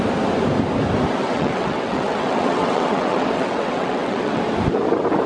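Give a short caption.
Shallow, fast-flowing creek rushing over rocks in a steady wash, with gusty wind buffeting the microphone in an uneven low rumble.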